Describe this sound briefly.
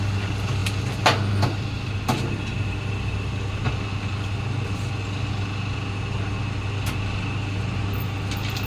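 Double-die paper plate making machine running: a steady low motor hum, with a dozen or so sharp, irregular clacks as the dies press and release the plates.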